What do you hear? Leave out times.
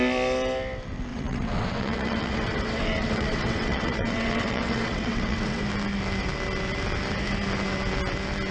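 Sport motorcycle engine at track speed, heard from the bike itself with wind rushing over the microphone. The engine note rises and falls with the throttle and jumps at several gear changes.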